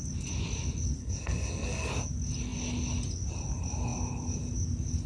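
Insects calling steadily: one high unbroken trill, with a lower chirping that comes and goes, over a low rumble. A single sharp click about one and a half seconds in.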